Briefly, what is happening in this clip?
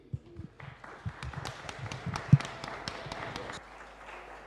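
Audience applauding.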